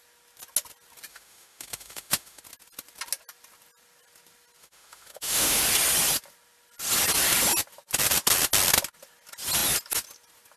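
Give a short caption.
Cordless drill/driver running in short bursts as it drives screws into a softwood bench frame.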